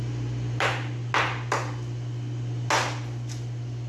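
Knife chopping through raw chicken into a plastic cutting board: four sharp knocks, the loudest about one and a half seconds in, over a steady low hum.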